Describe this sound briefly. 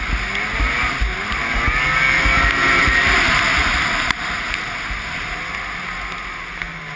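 Ski-Doo XP 600 snowmobile's two-stroke engine running steadily at low speed.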